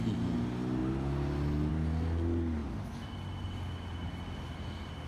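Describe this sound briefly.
Street traffic.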